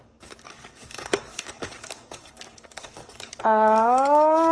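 Hands rummaging through plastic spice jars and crinkly seasoning packets in a wire basket, with light clicks and rustling. Near the end a loud, drawn-out voice rises in pitch for about a second and a half.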